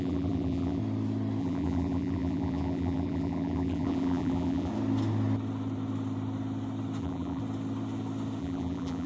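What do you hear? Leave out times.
Tracked rice combine harvester's diesel engine running steadily as the machine harvests paddy, a constant engine drone.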